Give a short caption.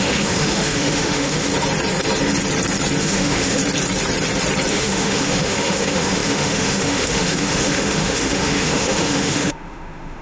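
Tap water pouring into a bowl of strawberries while a hand rubs and swishes them to wash them.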